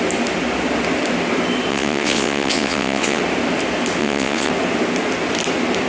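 Plastic powder sachet crinkling and ticking in scattered little clicks as it is squeezed and shaken to tip handwash powder into a bottle of water, over a steady fan-like whirr.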